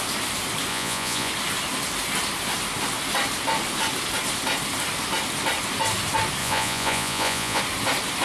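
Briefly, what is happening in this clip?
Steady rain hiss with sharp, slightly ringing ticks like falling drops. The ticks come a few at a time early on.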